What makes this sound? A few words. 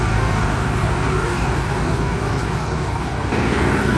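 diesel engine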